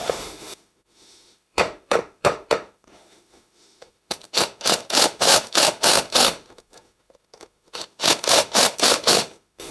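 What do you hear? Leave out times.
Handling of PVC drain pipe and fittings with primer and cement cans: faint scattered rubs, scrapes and light knocks.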